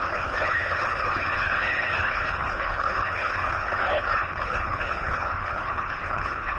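Studio audience applauding steadily, a dense even clapping that welcomes a guest onto a television talk show.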